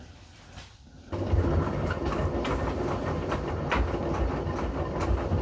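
Front-loading washing machine in the wash stage of a tub-clean cycle: about a second in, the drum starts tumbling, sloshing sudsy water with a steady low rumble and scattered light knocks.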